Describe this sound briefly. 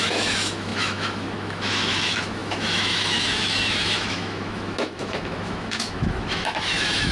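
Small DC motor of a homemade handheld dishwasher spinning a round Scotch-Brite scrub pad against a plate: a rasping, scrubbing noise with a wavering motor whine. It stops and starts several times, with a few sharp clicks.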